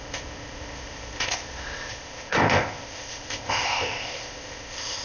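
Stainless-steel electric kettle set down on a tabletop: a sharp double clunk about two and a half seconds in, with a few faint clicks around it.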